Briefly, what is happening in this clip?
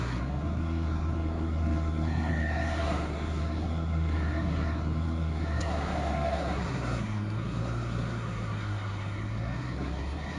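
John Deere 2305 subcompact tractor's 24-horsepower three-cylinder diesel working hard under load, pulling a single 14-inch moldboard plow through garden soil.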